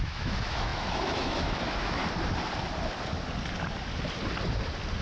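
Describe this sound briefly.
Wind buffeting the microphone over small waves washing up onto a sandy shore.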